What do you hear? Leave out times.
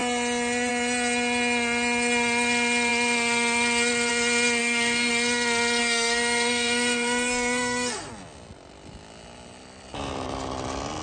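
Small O.S. 15 LA two-stroke glow engine on a model plane, started with an electric starter: it catches with its pitch swinging up and down, settles into steady fast running.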